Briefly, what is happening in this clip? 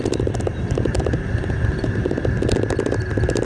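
Golf cart driving along a paved path: a steady whine over a low running rumble, with the body and loose dashboard items rattling and clicking throughout.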